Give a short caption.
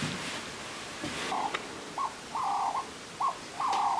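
A dove cooing in repeated phrases of soft, low notes, some short and some drawn out.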